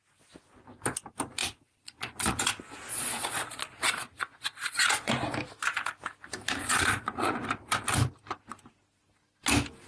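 Plastic clicks and rattles from a Hitachi D-85S cassette deck's door and a cassette being handled and loaded. About nine seconds in, a transport key is pressed with one sharp click, and a faint steady hum follows.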